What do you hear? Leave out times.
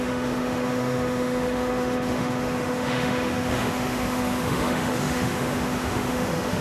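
Steady hum of concrete paving-block production-line machinery, with two steady tones, one an octave above the other.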